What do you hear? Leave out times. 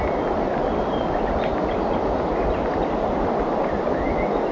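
Steady rain falling on the river and bankside leaves, a continuous even hiss, with a few faint bird chirps.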